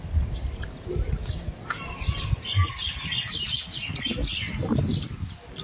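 Small birds chirping repeatedly in short, quick calls, over irregular low thumps close to the microphone.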